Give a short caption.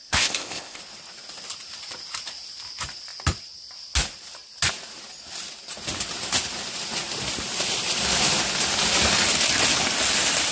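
Machete chopping through bamboo stalks and undergrowth.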